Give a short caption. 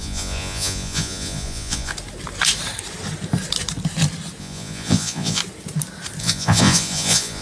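Origami paper rustling and crinkling as a paper crane is folded and handled, with scattered sharp crackles.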